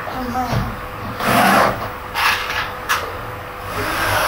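A few irregular scraping and rubbing strokes on particle-board furniture panels, the loudest about one and a half seconds in, with a short sharp click about three seconds in.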